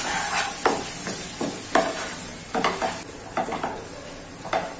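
A flat spatula stirring chopped tomatoes into a hot onion and spice masala in a kadhai. It scrapes or taps against the pan about once a second over a faint, steady sizzle.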